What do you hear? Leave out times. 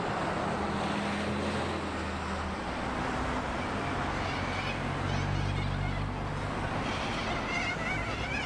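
Route buses driving past on a street, their engine noise swelling and fading as each goes by, over traffic noise.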